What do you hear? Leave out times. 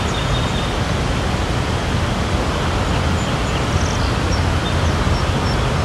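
Steady outdoor background noise with faint, scattered high bird chirps from small birds.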